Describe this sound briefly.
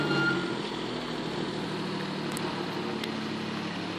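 Alpine-Renault A310's engine running at low revs, the pitch rising and falling as the car manoeuvres slowly, with people talking nearby.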